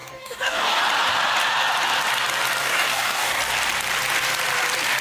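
Studio audience applauding, breaking out under a second in and holding steady.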